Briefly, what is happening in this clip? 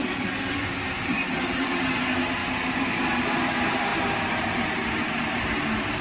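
NSW H-set (Oscar) electric multiple unit running in alongside the platform.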